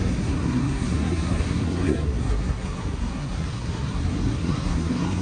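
Car engines running in slow cruising traffic: a steady, low engine note that holds without a clear rev.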